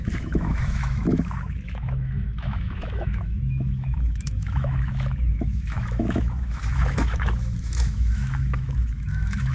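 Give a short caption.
Water splashing and sloshing in irregular bursts over a steady low rumble.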